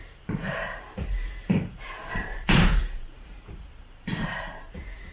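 A woman breathing hard from cardio exercise: a string of short, breathy exhales and gasps, the strongest about two and a half seconds in.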